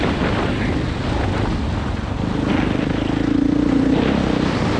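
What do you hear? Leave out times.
Single-cylinder four-stroke engine of a 2012 KTM 500 EXC dirt bike running on the trail under changing throttle.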